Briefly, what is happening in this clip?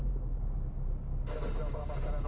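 Car interior noise while driving: a steady low rumble of road and engine, heard inside the cabin, with voices talking over it.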